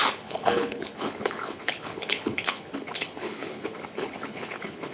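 A person biting into a breaded nugget and chewing it close to the microphone: a loud bite at the start, then irregular soft crunching chews.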